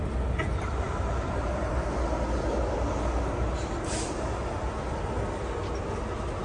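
Steady low rumble of city street traffic, with a short hiss about four seconds in.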